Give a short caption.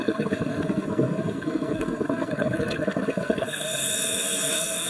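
Scuba diver breathing on a regulator underwater.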